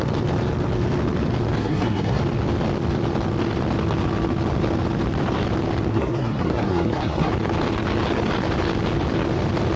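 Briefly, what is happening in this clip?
Boat's outboard motor running steadily at speed, a constant drone under heavy wind rush on the microphone.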